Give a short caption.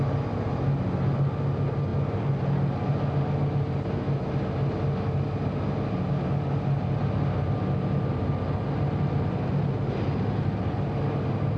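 Diesel locomotive under way, heard from aboard: a steady engine hum over the even noise of the moving train.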